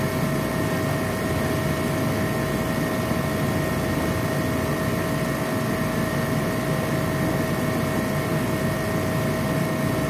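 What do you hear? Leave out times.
A machine running continuously.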